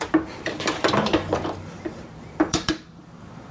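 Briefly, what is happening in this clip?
Ratcheting torque wrench tightening the steel bumper's bolts: sharp metallic clicks and clinks in uneven bunches.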